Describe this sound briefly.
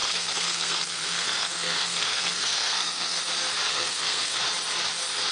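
Angle grinder deburring the edges of plasma-cut holes in a steel plate: a steady, hissing grind.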